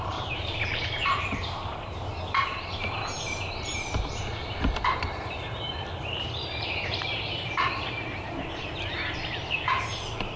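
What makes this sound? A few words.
turkey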